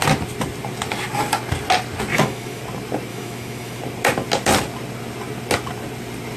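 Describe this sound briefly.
Scattered sharp clicks and small knocks of a TiVo Bolt's white plastic case as its top cover is pried and worked against a clip that sticks.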